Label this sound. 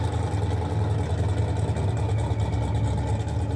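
car engine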